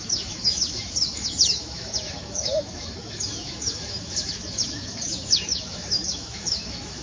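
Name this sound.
birds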